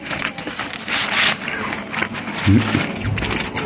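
Close-up chewing of crisp tempura of angelica tree buds (tara no me): a run of dry crackles and crunches as the batter breaks. About two and a half seconds in comes a brief low hum, the loudest sound.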